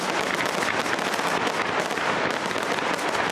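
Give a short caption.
Fireworks display in full barrage: a dense, unbroken stream of bangs and crackling.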